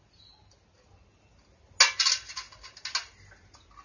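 A fidget spinner bearing and fingers knocking against a steel bowl of water while the bearing is washed by hand. A quick run of clinks and splashy clatter starts about two seconds in and lasts about a second, followed by a few fainter clicks.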